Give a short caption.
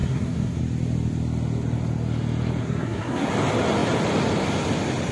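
Small sea waves breaking and washing up a sand beach.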